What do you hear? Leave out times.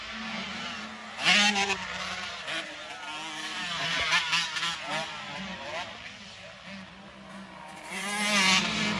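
Motocross dirt bike engines revving, their pitch rising and falling as they accelerate and ease off around the track.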